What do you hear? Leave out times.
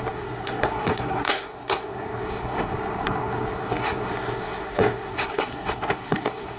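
Stiff clear plastic clamshell packaging crackling and clicking in the hands as a paper barcode sticker is peeled off it: irregular sharp clicks and crinkles.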